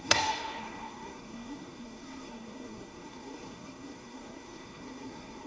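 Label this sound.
metal vessel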